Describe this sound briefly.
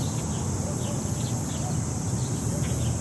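Outdoor ambience: wind rumbling on the microphone under a steady high hiss, with many faint quick chirps scattered throughout.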